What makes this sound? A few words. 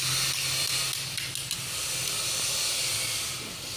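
gearbox parts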